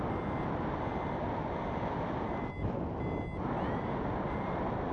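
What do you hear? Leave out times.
Wind rushing hard over the microphone in paraglider flight, with a variometer beeping in quick repeated pulses, its pitch sweeping upward now and then. The beeping signals that the glider is climbing in lift.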